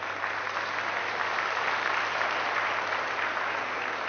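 Audience applauding, starting abruptly and easing off slightly near the end.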